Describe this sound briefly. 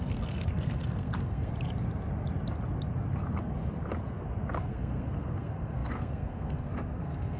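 Water lapping and splashing against a paddleboard's hull, with many small irregular splashes over a steady low rumble.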